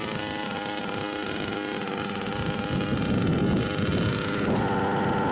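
Two-stroke engine of a gas-powered large-scale RC buggy running steadily with the car standing, getting a little louder in the second half.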